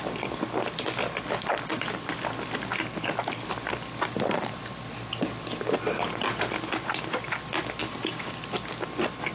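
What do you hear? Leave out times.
Close-miked wet chewing and lip smacks of a person eating curry and rice, with frequent sharp clicks, and the wooden spoon scraping and tapping the bowl as she scoops.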